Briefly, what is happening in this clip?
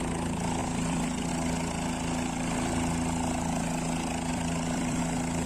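A helicopter running on the ground at idle. It makes a steady engine drone with a constant high whine over it, unchanging throughout.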